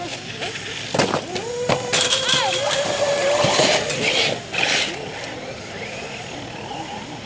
St. Louis Dirt Burners R/C Raceway, Kirkwood, Missouri, USA - R/C Dirt Track
Evening mayhem at St. Louis Dirt Burners R/C Raceway. Cars catching air on the jumps. Crashes - one into chain link fence. Shrieks.
Missouri, United States of America, 18 August 2020, 19:11